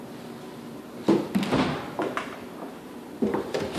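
Knocks and clatter from doors being handled, in two clusters: one about one and a half seconds in, and one near the end as a side-by-side refrigerator's door is pulled open.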